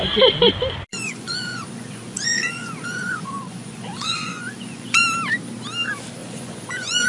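A couple of short muffled sounds in the first second, then very young kittens mewing over and over: about a dozen thin, high-pitched, arching mews.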